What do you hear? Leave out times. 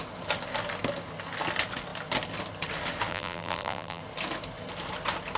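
Fresh mussels dropped by hand into a steel pot of cooked vegetables: their shells clack against each other and the pot in quick, irregular clicks over a steady hiss.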